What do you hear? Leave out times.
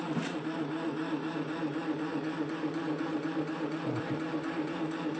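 Homemade magnet-and-air-core-coil generator running, its rotor turning at around 1000 rpm: a steady, even mechanical hum and whir.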